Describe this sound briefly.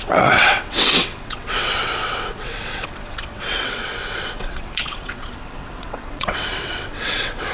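Close-up eating sounds.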